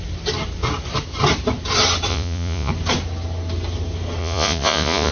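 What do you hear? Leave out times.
Large cardboard shipping box being opened by hand: irregular scraping, rubbing and tearing strokes of cardboard, in short runs throughout.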